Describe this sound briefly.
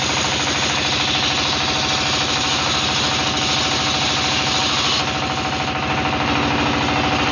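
Band saw running and cutting through a teak (segun) plank: a loud, steady machine hum with a few fixed tones under a hiss.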